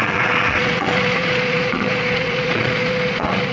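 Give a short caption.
Potatoes, onion paste and freshly added spices sizzling in hot mustard oil in a steel kadai, with a metal spatula scraping and knocking against the pan several times as the masala is stirred.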